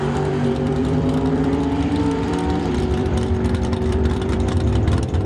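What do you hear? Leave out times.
A drag car's engine pulls away hard down the strip, its pitch climbing in steps through the gear changes.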